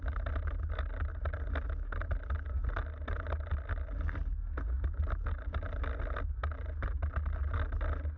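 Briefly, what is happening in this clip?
Wind buffeting the microphone and water rushing past a foiling International Moth dinghy under sail: a loud, steady rush over a low rumble, with a faint steady hum underneath.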